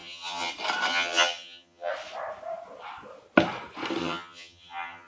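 Metal garden trowel scraping and scooping soil into a plastic pot, in about three scraping strokes, with a sharp knock of metal on the pot about three seconds in.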